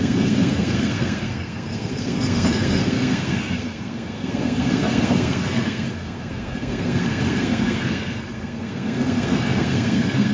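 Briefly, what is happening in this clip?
A passenger train drawn by two DB class 218 diesel-hydraulic locomotives passes.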